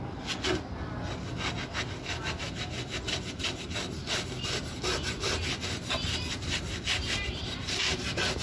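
Hand rubbing quickly back and forth over the grip-tape strips and polished aluminium deck of a stand-up scooter: a rasping stroke several times a second, with a few louder strokes.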